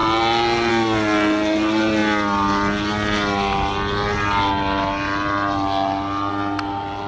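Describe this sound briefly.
The engine and propeller of a 35% scale Aeroworks Extra 260 radio-control aerobatic plane, running through a flight display with the engine note rising and falling.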